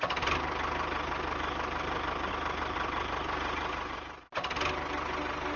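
Tractor engine running with a fast, steady knock. It cuts off abruptly about four and a half seconds in and starts again at once.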